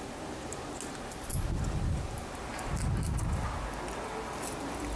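Scattered small metallic clicks and ticks as split-ring pliers open a steel split ring and work it onto a spoon lure made from a cut-down kitchen spoon, with a few dull handling bumps, the strongest about three seconds in.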